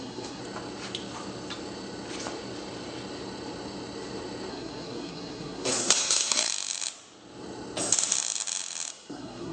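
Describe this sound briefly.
MIG welder laying short stitch welds on a steel exhaust pipe.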